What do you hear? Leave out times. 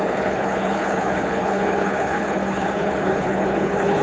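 Diesel engine of a Hyundai crawler excavator running at a steady pitch.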